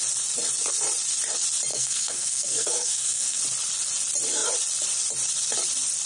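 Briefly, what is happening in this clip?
Chopped onions sizzling as they fry in hot mustard oil in a metal kadhai, stirred with a steel ladle that scrapes and knocks against the pan again and again.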